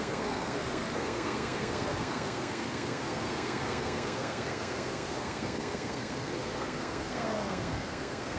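Steady rushing of a small waterfall (Shenglong Falls) pouring over rocks into a pool, with faint talk from people nearby.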